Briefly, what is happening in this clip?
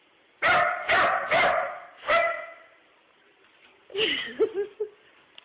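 Puppy alarm-barking at an unfamiliar object.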